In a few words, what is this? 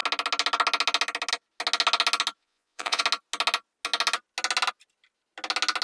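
chisel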